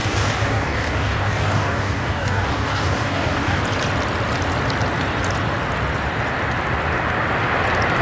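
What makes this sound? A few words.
barge engine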